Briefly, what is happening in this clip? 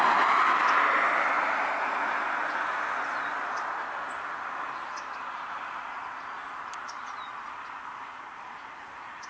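A vehicle passing on a nearby road.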